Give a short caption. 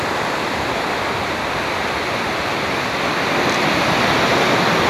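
Small surf washing onto a sandy beach.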